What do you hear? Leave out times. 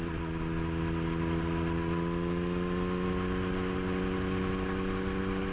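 A 2021 Yamaha MT-09's three-cylinder engine through an Akrapovic full carbon racing exhaust with no dB killer.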